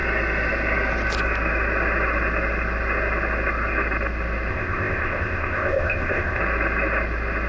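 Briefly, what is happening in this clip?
Icom IC-756PRO HF transceiver receiving the 40-metre band in lower sideband while the dial is tuned across it: a steady hiss of band noise and static in a narrow, muffled passband, with faint, garbled traces of sideband signals.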